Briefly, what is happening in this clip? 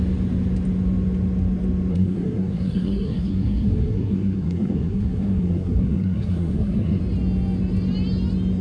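Inside the cabin of a taxiing jet airliner: a steady, loud rumble of the engines and rolling gear, with a steady low hum running under it.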